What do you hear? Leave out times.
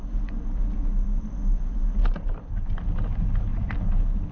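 Mountain bike riding along a dirt trail: a steady low rumble of wind on the microphone and tyres rolling on packed dirt, with scattered light clicks and rattles from the bike.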